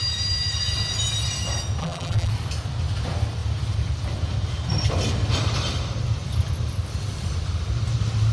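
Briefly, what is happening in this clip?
Freight cars rolling past on the rails with a steady low rumble.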